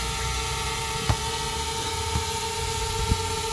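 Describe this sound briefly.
Quadcopter drone's propellers whining steadily.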